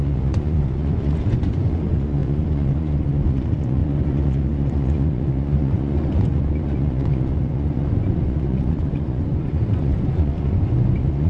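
Loud, steady low rumble inside the cabin of a Boeing 747-400 during its landing rollout on the runway, with a few faint light rattles.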